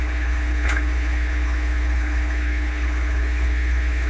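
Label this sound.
electrical hum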